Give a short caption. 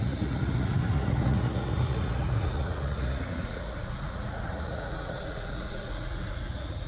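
Tiny electric motor of a Z-scale Union Pacific SD40-2 model locomotive whirring as it runs round the track.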